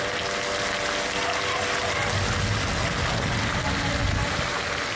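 Chicken thighs simmering and sizzling in lime beer in a frying pan over a charcoal grill, a steady bubbling hiss with fine crackle.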